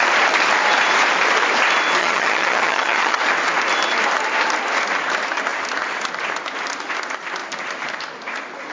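Audience applauding, the clapping gradually dying away over the last few seconds.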